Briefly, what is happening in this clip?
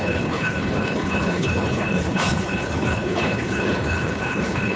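Freight train cars rolling past, with a steady rumble of steel wheels on the rails. Several thin high tones are held steadily above the rumble.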